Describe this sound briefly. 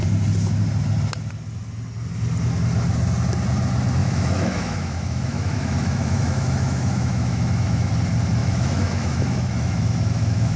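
Lifted Jeep's engine running steadily at low revs as it works up a rock ledge.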